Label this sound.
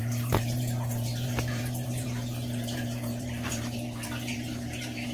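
hum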